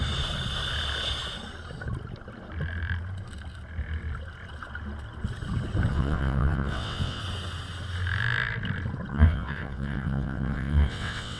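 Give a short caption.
Scuba diver breathing underwater through a regulator.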